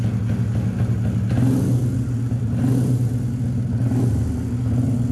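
Honda Pop motorcycle's single-cylinder four-stroke engine running steadily at idle while still fairly cold, on a newly fitted Caflex spark plug cable. Its note thickens slightly about one and a half seconds in.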